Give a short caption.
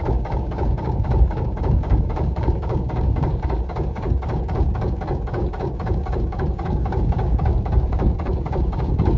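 Small boat's outboard motor running steadily at low speed, a fast even pulsing over a deep rumble.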